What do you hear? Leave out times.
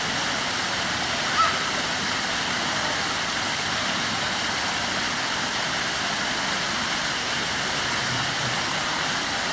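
Artificial stepped rock waterfall: water spilling steadily down several stone tiers in an even rush.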